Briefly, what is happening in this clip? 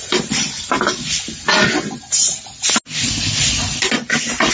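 Steel spatula stirring and scraping freshly added tomato and potato pieces around a black clay pot, with the masala sizzling underneath, in repeated short bursts of scraping and hiss.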